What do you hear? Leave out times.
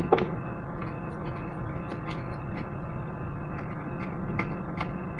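Irregular sharp metallic clicks and taps from a tool being worked in a euro cylinder door lock under a lever handle, over a steady hiss.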